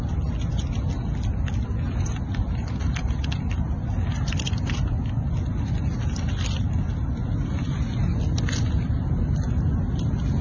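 Fox squirrel gnawing the shell of a peanut held in its paws: scattered sharp clicks and scraping crackles, a few close together about halfway through. Under them runs a steady low rumble.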